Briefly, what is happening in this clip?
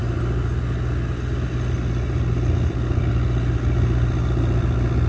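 Fiat 640 tractor's diesel engine working under load pulling a rotavator through the soil, growing louder as it comes closer.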